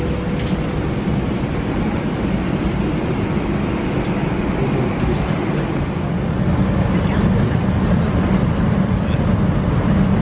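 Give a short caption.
Airbus A321 cabin ambience at the gate: a steady rush and hum of cabin air.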